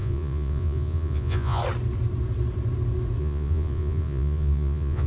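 Washi tape being unrolled and pressed down along a kraft paper bag: soft paper and tape handling with a brief scrape about one and a half seconds in, over a steady low background hum.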